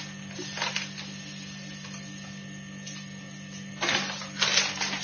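Coarse semolina poured from a plastic packet into a steel cup: packet crinkling and grains running into the cup in short bursts, the loudest pair about four to five seconds in, over a steady low hum.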